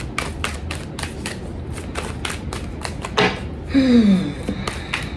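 Tarot cards being shuffled by hand: a run of soft taps and flicks, a few a second, with one sharper snap about three seconds in. Just after the snap comes a brief falling hum from the shuffler.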